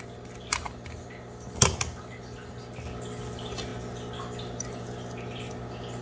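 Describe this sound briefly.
Cordless drill/driver driving a wood screw into pine.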